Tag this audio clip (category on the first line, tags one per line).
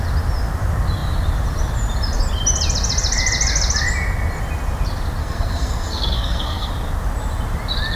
Soundscapes > Nature
alice-holt-forest
field-recording
nature
raspberry-pi